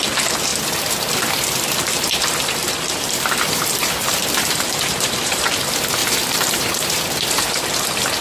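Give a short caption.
Steady rain falling.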